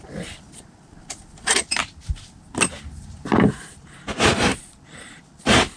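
Knocks, clanks and scrapes of an old electric motor being handled on a workbench: a screwdriver working at its end housing, then the motor shifted and turned by hand. The loudest knock comes about three seconds in.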